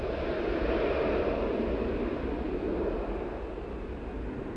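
Twin-engine Boeing 737 jet airliner at takeoff thrust as it lifts off and climbs away: a steady rush of jet engine noise that slowly grows fainter.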